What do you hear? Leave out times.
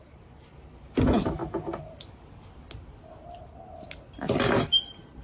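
A metal fork clicking and scraping against the plastic cap of a small paint bottle as it is pried open, with three short strained grunts of effort.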